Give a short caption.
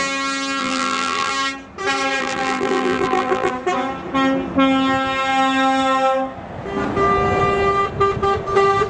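A line of trucks passing one after another, sounding their horns.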